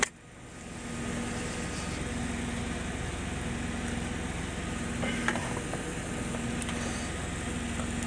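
Steady low hum and hiss of an idling truck engine, with a single sharp click about half a second in.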